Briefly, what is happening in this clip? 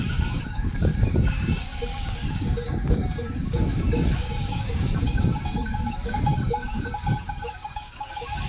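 A flock of sheep bleating now and then, with livestock bells clinking.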